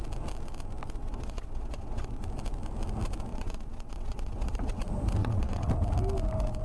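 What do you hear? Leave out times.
Car cabin road noise: engine and tyres drone steadily at speed.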